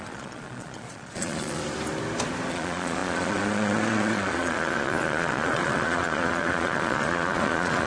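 Car engine and road noise heard from inside the car. The sound jumps up suddenly about a second in, and the engine's pitch rises for a few seconds as it accelerates. It then settles into a steady driving noise.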